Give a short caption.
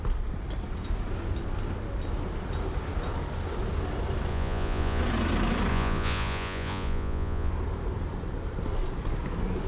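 Wind buffeting the microphone of a rider-worn camera while a BMX bike is ridden through city traffic, with passing cars and small clicks and rattles from the bike.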